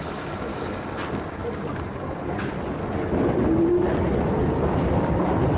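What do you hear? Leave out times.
New York City subway F train running past close by as it pulls out of an elevated station: a steady rumble of wheels on rails with scattered clicks.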